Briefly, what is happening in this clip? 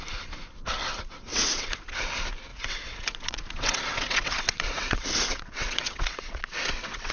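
A runner's heavy, rhythmic breathing close to the microphone, with running footsteps.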